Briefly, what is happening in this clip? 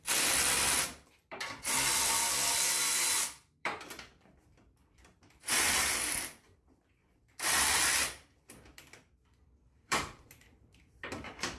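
Power ratchet running in repeated bursts to tighten hose clamps on turbo intercooler piping.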